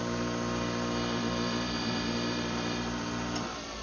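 Bench grinder with a wire wheel running: a steady electric motor hum with a whine. Near the end the hum cuts out and the pitch begins to fall as the wheel coasts down.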